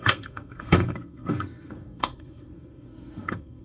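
About five separate sharp clicks and light knocks, spread unevenly over a few seconds, from an eyeshadow palette and makeup brushes being handled.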